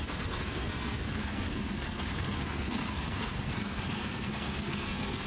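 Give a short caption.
Freight train cars rolling past.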